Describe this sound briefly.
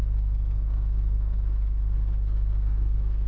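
Steady low rumble of a vehicle running, heard from on board.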